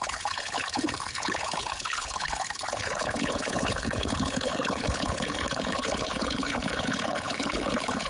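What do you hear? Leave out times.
Water trickling and pouring from a clay jug spout into a small stone pool, with splashing as eggplants are handled in the water.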